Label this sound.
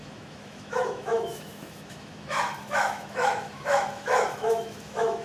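dog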